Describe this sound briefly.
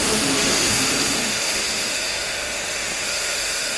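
Steam hissing from a standing Ivatt Class 2MT 2-6-2T tank locomotive, its safety valves blowing off above the boiler.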